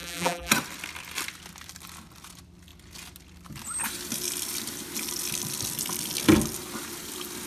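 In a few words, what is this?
water tap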